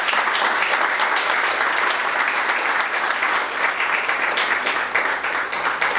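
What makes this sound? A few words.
applause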